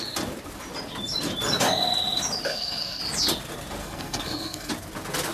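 Caged canaries giving short, high chirps and whistles, with wing flutters and small clicks from the cage, and one sharp knock about one and a half seconds in.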